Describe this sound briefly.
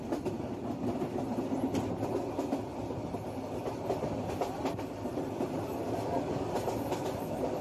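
Passenger train running at speed: a steady rumble of the wheels on the track, with faint clicks from the rail joints.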